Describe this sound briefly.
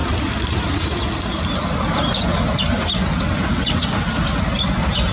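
Outdoor ambience: a steady low rumble with a faint high hiss.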